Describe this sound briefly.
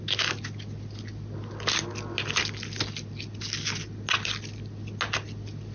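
Slime mixed with foam balls and glitter being pressed and pulled by hand.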